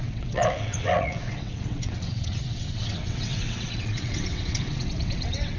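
Caged lovebirds chirping faintly in the background over a steady low rumble, with a couple of brief murmured voice sounds about a second in.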